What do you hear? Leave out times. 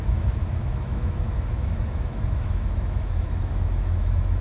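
Inside a moving bus: a steady low rumble of the engine and road noise.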